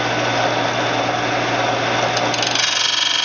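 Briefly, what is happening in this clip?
Shopsmith running its spinning abrasive sharpening disc with a steady hum, as a carving tool's bevel is pressed against it in three short grinding passes.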